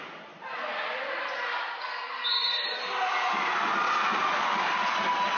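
Basketball game in a gym: the ball bouncing on the hardwood court, with players' and spectators' voices echoing around the hall, growing louder about three seconds in.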